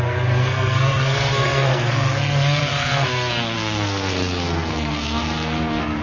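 Racing motorcycle engines passing at speed. The pitch climbs, then drops away in a long falling glide about two and a half seconds in, over a steady low drone.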